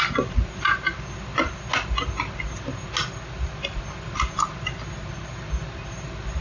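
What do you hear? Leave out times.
Sharp clicks and taps of a hard plastic 50-amp plug housing being handled and fitted together onto the cord.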